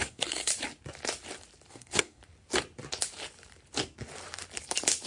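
A large mass of purple glossy slime being squeezed, pressed and pulled by hand, giving irregular bursts of sticky clicking and popping every half second or so.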